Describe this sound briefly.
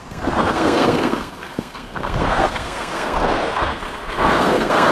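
Head alpine skis carving turns on a groomed piste.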